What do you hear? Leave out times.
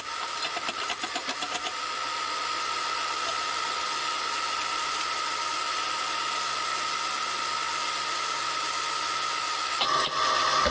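Small electric motors of a model stone crusher and screening plant running, with a fast continuous rattle.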